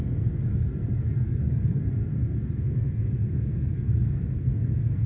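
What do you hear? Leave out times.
Jet airliner cabin noise: a loud, steady low rumble of engines and airflow heard from inside the cabin.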